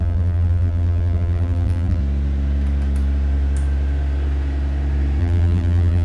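Steady electrical mains hum with a buzzy stack of overtones from the powered-up repair bench: a running CRT TV and test gear. A few faint clicks come about one and a half, two and a half and three and a half seconds in as the oscilloscope's knobs are turned.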